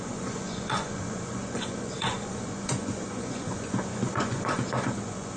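A steel spoon clinking against a cut-glass bowl while stirring thick semolina (rava idli) batter: about six sharp, irregular clinks, the loudest about two seconds in and a quick cluster near the end.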